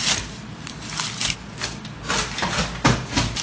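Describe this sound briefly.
A cardboard parcel being opened: a small blade scraping and cutting through packing tape with scattered clicks and tears.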